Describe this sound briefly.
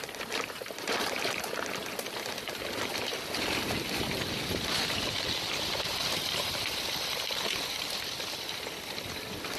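A loaded cargo bike and its trailer rolling over a rough, bumpy gravel track: steady tyre crunch with frequent irregular knocks and rattles from the frame and load.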